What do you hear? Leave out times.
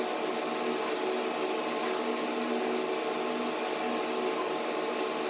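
A steady machine hum made of several held low tones.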